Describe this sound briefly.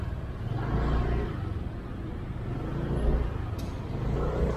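Honda Click 125i single-cylinder scooter riding in traffic.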